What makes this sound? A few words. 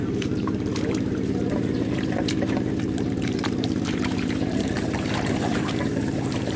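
engine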